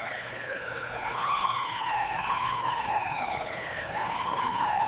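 Emergency vehicle siren wailing, its pitch sweeping up and gliding slowly down about three times, over a low steady city hum.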